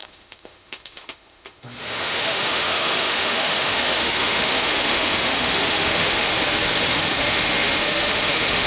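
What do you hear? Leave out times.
Air blower forcing air into a wood-fired forge.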